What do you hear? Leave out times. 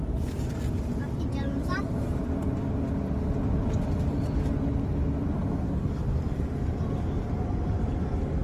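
Road noise inside a moving car at highway speed: a steady engine and tyre drone.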